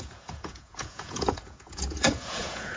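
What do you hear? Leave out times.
Ignition keys jangling and clicking as they are worked in a newly installed ignition lock tumbler.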